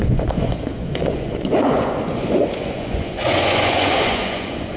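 Airsoft electric rifle firing a full-auto burst. The rapid rattle starts suddenly about three and a half seconds in and tails off over the next second or so. Before it there is the soft rustle of gear being handled.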